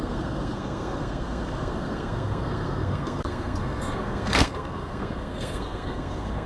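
Steady low rumble of city street traffic on a wet street, with a vehicle's hum swelling briefly near the middle and a single sharp click about two-thirds of the way in.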